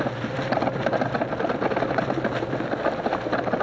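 Rear rack of an e-bike rattling as the bike is ridden over bumpy ground: a fast, irregular clatter of clicks. The rack carries the 48 V lithium battery pack and is right at its maximum load, too flimsy for it.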